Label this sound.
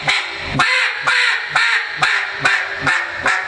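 duck call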